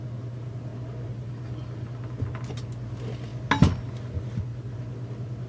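Light clinks and a sharp knock, the loudest about three and a half seconds in, from chainsaw parts being handled on a workbench, over a steady low hum.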